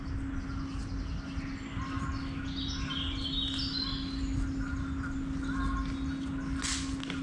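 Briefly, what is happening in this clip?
Woodland birds singing, several songs overlapping, faint over a steady low hum.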